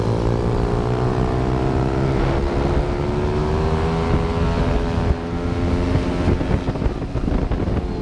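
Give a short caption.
Small single-cylinder pit bike engines heard from on board, revving up and down again and again as the bikes brake into and accelerate out of corners.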